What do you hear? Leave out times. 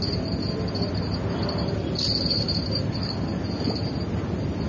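A steady, shrill insect chorus: a high continuous trill with a lower pulsing trill beneath it, over a low rush of wind or river noise.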